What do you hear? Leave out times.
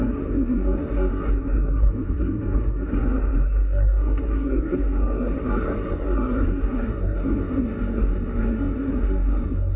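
Mitsubishi Lancer Evolution X race car's turbocharged four-cylinder engine heard from inside the cabin at racing speed, its pitch climbing repeatedly and dropping back at each gear change, over a steady low rumble.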